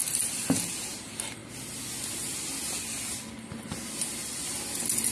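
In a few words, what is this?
rolling pin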